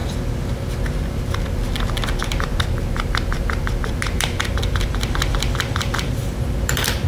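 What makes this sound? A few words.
popsicle stick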